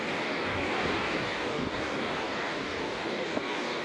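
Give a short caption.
Ocean surf breaking and washing up onto a sandy beach, a steady rush, with wind rumbling on the microphone.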